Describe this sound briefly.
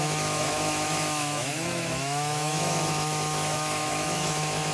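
Two-stroke petrol pole saw cutting branches.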